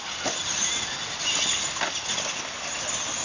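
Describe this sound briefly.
Radio-controlled monster trucks racing on a dirt track: motors running and tyres on dirt, with scattered short clicks and knocks.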